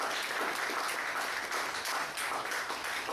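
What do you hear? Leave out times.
Audience applauding.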